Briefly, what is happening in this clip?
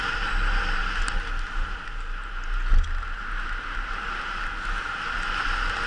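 Fat-tyre snow bike descending a packed-snow race course at speed, heard from a helmet-mounted camera: steady wind rush and low rumble with a constant whirring tone.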